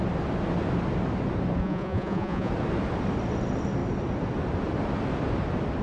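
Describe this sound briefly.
Sea waves washing and breaking on the shore, with wind on the microphone.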